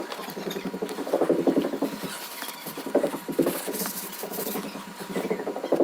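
Chinese mantis chewing on a wolf spider: soft, crackling runs of clicks from its mouthparts, in three bursts, about one and a half seconds in, around the middle and again near the end.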